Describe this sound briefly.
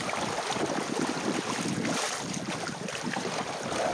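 Wind buffeting the microphone and choppy waves splashing and slapping against the hull of a Hobie Tandem Island sailing kayak under way in open water. The noise is dense and steady, with irregular surges as gusts and splashes hit.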